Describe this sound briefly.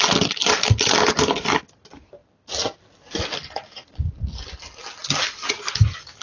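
Foil wrappers of Panini Legacy football card packs being torn open and crinkled by hand, in irregular rustling bursts with short pauses between packs. There are a few soft knocks as cards are set down on a stack.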